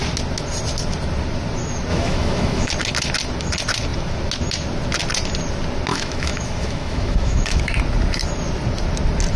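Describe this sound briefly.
Hands handling plastic lollipop toys and wrappers: cellophane crinkling and hard plastic capsule parts clicking, an irregular scatter of sharp clicks that bunch together a few times.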